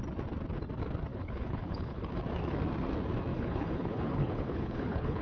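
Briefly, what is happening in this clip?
Steady rush of airflow buffeting an exterior camera microphone on the gear strut of a RANS S-7S bushplane gliding in for a power-off landing, with no clear engine note.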